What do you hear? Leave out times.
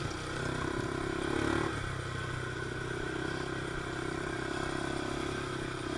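ATV engine running as the quad rides over a rough, muddy trail, with the racks and body plastics clattering over bumps.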